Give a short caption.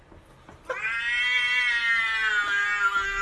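A cat meowing in long, drawn-out calls.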